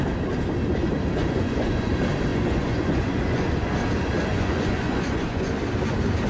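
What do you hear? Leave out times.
A freight train of tank cars and covered hoppers rolling past, a steady heavy rumble with the clickety-clack of wheels over rail joints.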